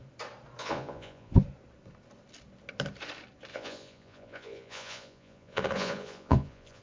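Room noise of a class working at their desks: a few dull thumps, about one and a half seconds in and again near the end, among lighter knocks and rustling.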